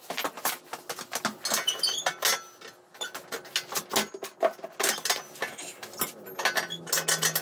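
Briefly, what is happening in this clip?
Steel hand tools and tire levers clinking and knocking against a motorcycle's alloy wheel rim as the front tire is worked off, many short sharp metallic knocks at uneven spacing.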